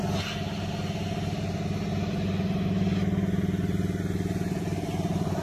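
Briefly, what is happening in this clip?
A heavy vehicle's engine running steadily at an unchanging idle, with a constant low, pulsing hum.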